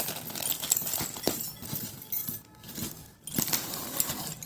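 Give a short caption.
Brown plastic packing tape and cardboard of a parcel being torn and pulled open by hand: a crackling, crinkling rustle full of small sharp clicks, with brief pauses.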